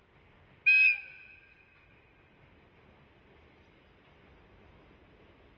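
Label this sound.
train horn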